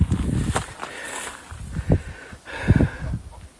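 Footsteps on a dirt hiking trail, a few irregular low thuds, with the swish of tall grass brushing past.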